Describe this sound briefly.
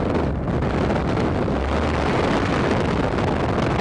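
Loud, steady rush of freefall wind over a skydiving camera's microphone.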